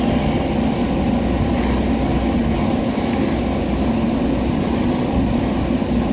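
Osaka Metro Tanimachi Line subway train running, a steady rumble with a low hum and a few faint ticks.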